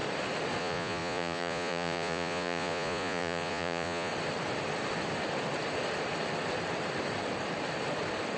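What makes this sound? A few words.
rain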